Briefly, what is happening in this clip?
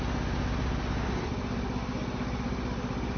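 Diesel semi-truck engine idling, a steady low hum.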